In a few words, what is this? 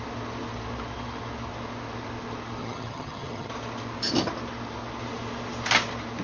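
tool clinks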